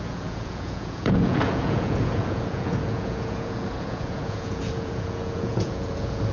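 Aerial firework shell bursting with a single loud boom about one and a half seconds in, heard from a distance, followed by a long rolling rumble and a few fainter pops.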